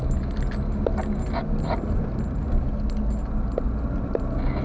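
Car driving, heard from inside the cabin: a steady low road and engine rumble, broken by a few sharp clicks, the sharpest near the end.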